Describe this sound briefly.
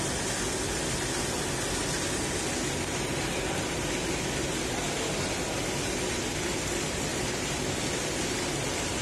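Gas carburizing pit furnace running with a loud, steady rushing roar and a faint hum.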